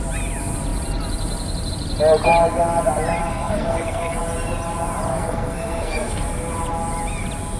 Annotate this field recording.
Ambience from Agora, Ancient Messene, with distant amplified voice echoing from the hills. Thanks to Tuned City